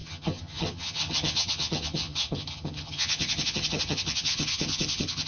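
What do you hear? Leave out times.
Sandpaper scrubbing surface rust off a steel receiver hitch ball mount in fast back-and-forth strokes.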